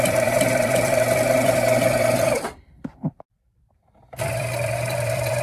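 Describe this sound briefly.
TuffSew walking foot sewing machine running steadily, its small domestic motor driving the needle through a belt speed reducer while stitching leather.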